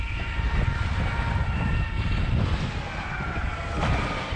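Strong onshore wind buffeting the microphone in a steady low rumble, over choppy bay water splashing against a marsh-grass bank.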